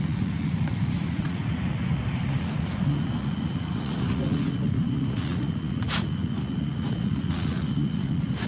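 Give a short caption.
Crickets and other night insects chirping steadily, one of them in regular pulses, over a low steady rushing noise.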